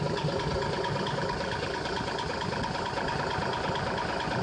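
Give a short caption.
Diesel engine idling steadily, heard from underneath the vehicle.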